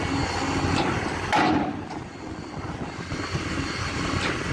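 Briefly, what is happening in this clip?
16-ton pile hammer driving a steel pile casing.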